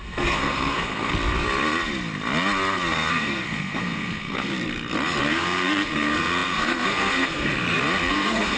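Motocross dirt bike engine heard close from the rider's on-board camera, revving up and down over and over as the rider opens and closes the throttle around the track.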